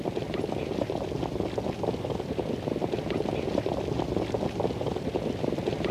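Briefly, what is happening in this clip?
Outdoor harness-racetrack ambience.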